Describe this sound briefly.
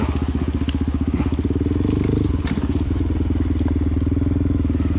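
Off-road vehicle engine running steadily while riding.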